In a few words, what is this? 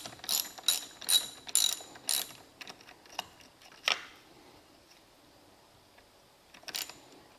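ratchet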